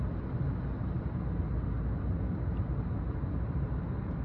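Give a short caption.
Heavy thunderstorm rain and wind, a steady, even rush of noise.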